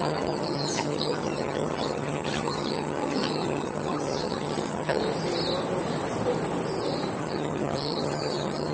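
Small birds chirping in short, repeated high calls every second or so, over a steady faint outdoor background with a constant high-pitched hiss or trill.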